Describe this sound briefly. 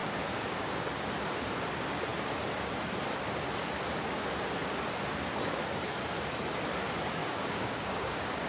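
Steady, unbroken rush of water, like water pouring over a weir into white water.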